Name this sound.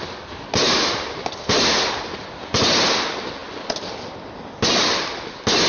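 firework cake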